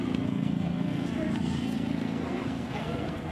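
Many children's voices talking over one another at close range, with a steady low hum underneath.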